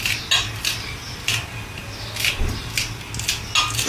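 Kitchen knife slicing a green hot pepper held in the hand over a bowl: a string of faint, irregular clicks as each slice is cut.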